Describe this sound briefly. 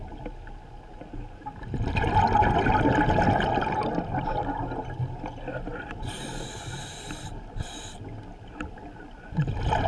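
Scuba diver breathing through a regulator underwater.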